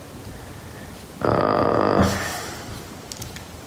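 A man's drawn-out hesitant "uh" about one and a half seconds in, followed near the end by a few faint clicks over quiet room tone.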